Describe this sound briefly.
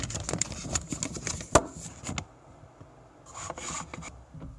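Handling noise from a phone being held and positioned by hand: fingers rubbing and knocking against the phone near its microphone, a run of rustles, scrapes and clicks.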